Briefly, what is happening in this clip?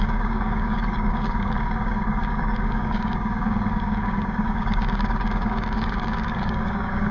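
Motorcycle engines running steadily as a column of motorcycles rides at parade pace, heard from one of the bikes.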